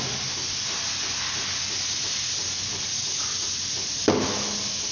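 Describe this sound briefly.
Steady hiss of compressed air at a tyre-changing machine.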